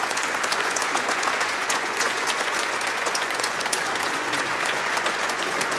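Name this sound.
applause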